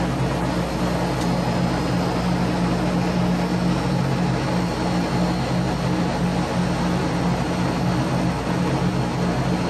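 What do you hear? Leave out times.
Rolled-ice-cream making.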